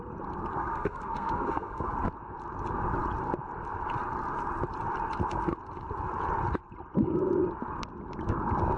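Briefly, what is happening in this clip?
Muffled underwater ambience.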